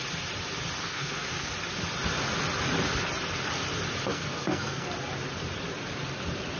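Caramelized sugar, thinned with a little water, sizzling and bubbling steadily in a nonstick pan while a silicone spatula stirs it; two light clicks of the spatula against the pan about four and four and a half seconds in.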